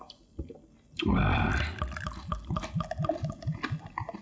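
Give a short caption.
Soju being poured from a green glass bottle into a drinking glass, the liquid glugging and splashing, amid short clicks and knocks of glass and tableware.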